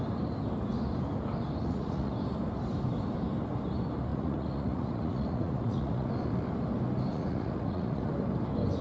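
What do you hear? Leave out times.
Steady, distant low rumble of a freight train, an EF66 electric locomotive and container wagons, rolling slowly through the yard, with faint bird chirps scattered throughout.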